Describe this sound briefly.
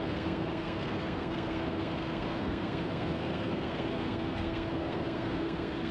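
A vehicle running steadily, its engine a constant hum that holds one pitch over an even rushing noise.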